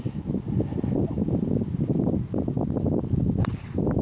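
Wind buffeting the microphone, then a single sharp click of a driver striking a teed golf ball near the end.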